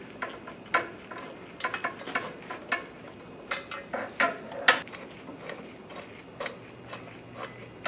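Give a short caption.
Light metallic clicking and clinking of steel nuts being threaded onto the catalytic converter's flange studs.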